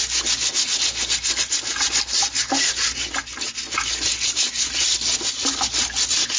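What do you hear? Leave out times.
A stiff nylon dish brush scrubbing knobbly Jerusalem artichoke tubers clean: rapid, scratchy back-and-forth strokes with a few short pauses.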